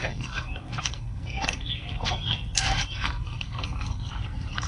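Mouth sounds of someone chewing food close to a clip-on microphone: soft wet chewing with many small irregular clicks and crunches.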